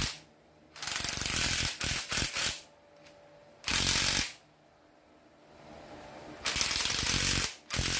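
Makita TD021D 7.2 V folding cordless impact driver run in a series of short trigger bursts, about five, each under a second to about two seconds long, its hammer mechanism rattling. The unit is in working order, with what the seller calls very smooth running and a strong hammer.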